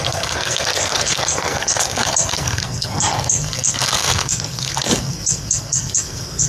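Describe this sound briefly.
A plastic snack bag crinkling as it is handled.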